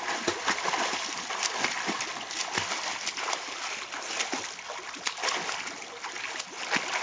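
Two swimmers kicking and stroking through pool water: continuous splashing, with many small sharp splashes over a steady wash of churning water.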